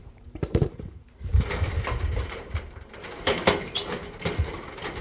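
Wire cutters snipping wires free at a fluorescent light fixture's ballast: a scatter of sharp clicks, several close together in the second half, among the rustle and bumps of wires and a plastic lamp holder handled against the sheet-metal fixture.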